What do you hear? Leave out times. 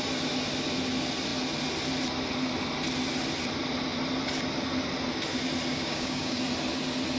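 Boeing 737 flight-deck noise in flight.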